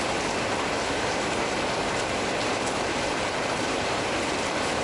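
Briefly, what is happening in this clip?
Steady rain falling on a leafy tree, with faint scattered drop ticks through the even hiss.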